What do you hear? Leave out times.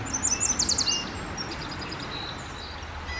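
Several songbirds singing over one another in a spring chorus: quick clusters of very high notes, sweeping whistled phrases and scattered chirps, with a low steady background rumble.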